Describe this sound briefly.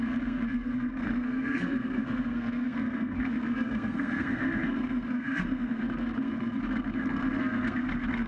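Racing motorcycle engine running hard at steady high revs, heard from an onboard camera.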